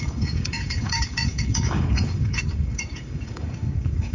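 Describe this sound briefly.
Water buffalo at a muddy wallow.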